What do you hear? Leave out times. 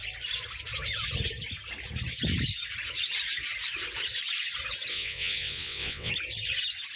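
A flock of budgerigars chirping and chattering without pause, with occasional soft low knocks underneath.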